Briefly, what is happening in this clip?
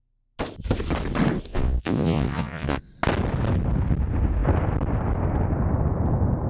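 Explosive charge detonating.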